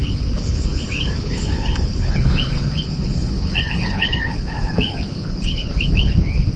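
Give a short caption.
Outdoor hillside ambience: a steady high-pitched insect drone with many short, repeated bird chirps over a low rumble. In the first moment there are a few brushing footsteps through undergrowth, before the sound changes.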